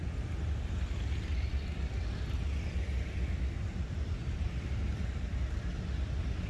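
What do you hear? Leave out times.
A column of police motorcycles riding past one after another, their engines making a continuous loud, low rumble from many bikes at once.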